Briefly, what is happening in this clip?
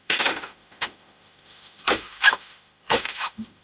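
Bamboo poles knocking and clattering: irregular sharp wooden knocks of a wooden club on a bamboo pole and of poles striking each other as they are handled.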